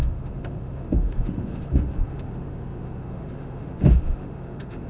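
Front suspension of a Daimler Double Six (Series 3 Jaguar XJ12) knocking over an uneven road: three dull knocks, about a second in, at two seconds and loudest at about four seconds, over steady road rumble inside the cabin. The driver takes it for worn front anti-roll bar (sway bar) link bushes, most likely on the right side.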